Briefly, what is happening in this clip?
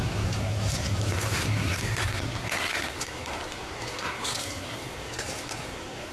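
Handling noise.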